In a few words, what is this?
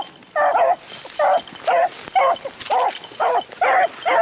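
beagle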